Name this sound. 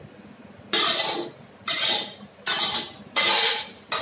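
spatula on wok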